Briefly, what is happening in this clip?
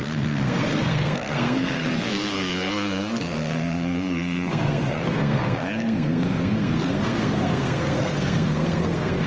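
Several motocross bikes racing through a dirt corner, their engines revving up and down again and again as the riders work the throttle, several at once.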